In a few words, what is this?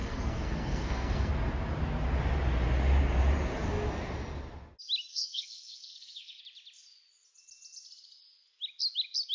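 car interior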